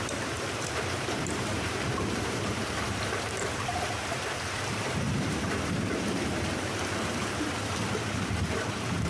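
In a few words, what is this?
rain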